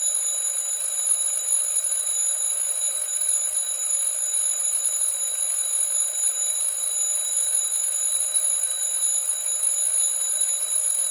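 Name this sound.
fork, alarm clock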